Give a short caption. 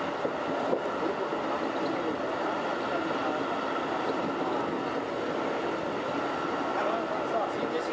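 Keikyu 2100-series electric train running at speed, heard from inside the front car: a steady rumble of wheels on rails with a steady high tone over it.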